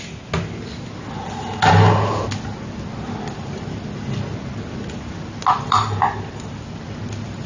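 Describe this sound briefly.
Scattered light clicks and scratches of steel tweezers picking at the cord lacing and sleeved leads on a fan motor's stator winding.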